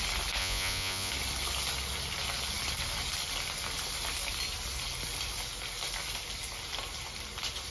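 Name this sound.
frying onions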